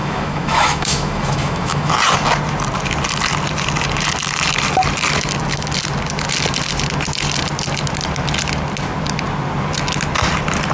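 Hands handling small packaging: rustling and crinkling of a clear plastic zip-lock bag and a neoprene pouch, with scattered clicks and a few sharp ticks, two of them clear and short about four and a half seconds in and near the end.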